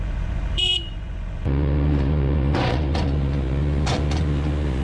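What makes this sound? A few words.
excavator engine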